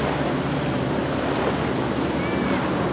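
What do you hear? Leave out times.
Outboard boat engines droning over a steady rush of breaking waves, with wind buffeting the microphone.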